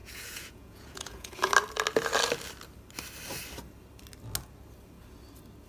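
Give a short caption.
Plastic supplement bottles being handled and opened: caps clicking and scraping, and hard capsules tipped out into a hand. The sounds come in several short clusters of clicks and rustles.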